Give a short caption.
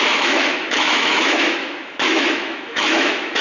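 Marching snare drums of a military drum-and-bugle band (banda de guerra) beating a steady march cadence.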